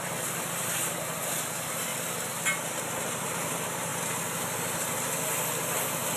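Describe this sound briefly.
Small 6.5 hp engine running steadily, belt-driving a 3-in-1 feed chopper and grinding mill as material is fed into its hopper. A few brief clicks of material in the mill rise above the steady running.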